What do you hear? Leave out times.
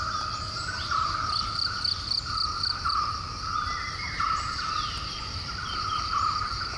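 Forest ambience: a steady chorus of small calling animals.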